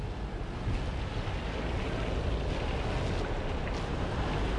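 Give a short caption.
City road traffic noise.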